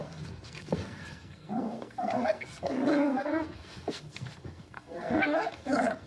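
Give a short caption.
A pug making a run of short vocal noises, several bursts with brief gaps between them.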